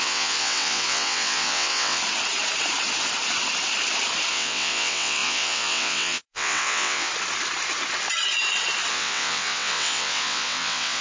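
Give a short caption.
Strong gush of water pouring from a concrete irrigation tank outlet and splashing onto stones and hands below, a steady rushing.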